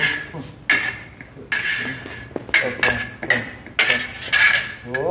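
Fencing blades clashing, about a dozen sharp metallic clicks in quick, irregular succession, each ringing briefly. Near the end a voice lets out a drawn-out call that rises and then falls in pitch.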